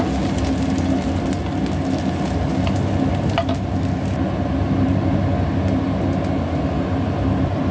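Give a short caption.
Pointed gourd pieces sizzling in hot mustard oil in a nonstick frying pan.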